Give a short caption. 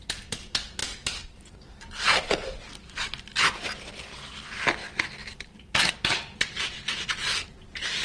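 Hand trowel working wet concrete around a plastic sump pit: quick runs of sharp taps and clicks from the blade, with longer scrapes across the concrete, packing it down to drive out trapped air.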